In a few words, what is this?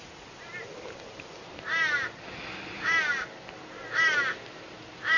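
crow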